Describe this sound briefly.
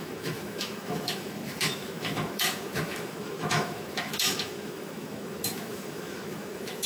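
Small metal hardware clicking and tapping against a cabinet's metal frame as a plate is slid into its slit and a bolt threaded in by hand: irregular sharp clicks.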